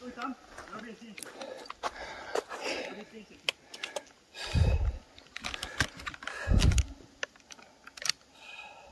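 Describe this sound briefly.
Footsteps crunching irregularly on dry leaf litter and twigs of a forest floor, with a few dull low thumps.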